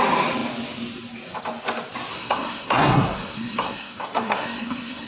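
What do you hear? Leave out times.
Wooden door with a chrome lever handle being worked: a few sharp clicks and knocks of the latch and handle.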